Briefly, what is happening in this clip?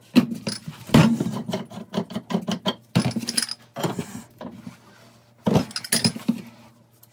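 Black iron pipe fittings and a steel caliper clinking and knocking as they are handled on a workbench, in scattered clusters with quiet gaps between. A faint steady hum runs underneath.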